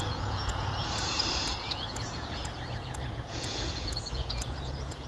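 A songbird singing short, buzzy, high phrases, one about every two and a half seconds, over a low steady rumble.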